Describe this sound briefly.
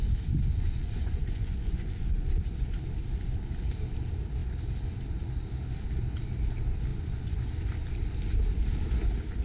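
Low, steady rumble of a mountain bike rolling over a rough dirt trail, picked up by a camera riding on the bike or rider, with wind and small jolts from the bumps.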